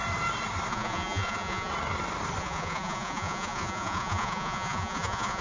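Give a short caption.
Medical helicopter idling on the ground with its main rotor turning: a steady high turbine whine over the rapid beat of the rotor blades, unchanging throughout.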